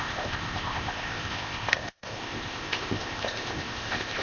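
Steady hiss with scattered light clicks and rustles of hikers moving through undergrowth on a forest trail. The sound cuts out for a moment about one and a half seconds in.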